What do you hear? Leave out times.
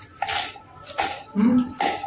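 Small kitchen knife slicing through a stack of fresh spinach leaves on a wooden chopping board.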